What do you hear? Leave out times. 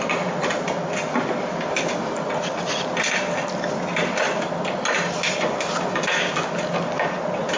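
Clear plastic blender jar and its blade assembly being handled and turned by hand.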